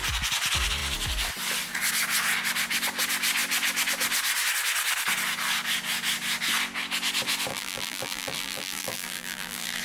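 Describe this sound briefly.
Hand sanding a wooden cabinet door with a flexible abrasive sanding sponge: a rasping scrub in repeated back-and-forth strokes, swelling and fading with each pass. The surface is being roughened to key it for primer.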